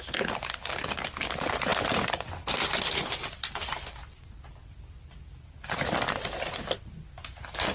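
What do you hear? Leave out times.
Plastic bag packaging crinkling and rustling as it is handled and unwrapped, in a long run of crackles.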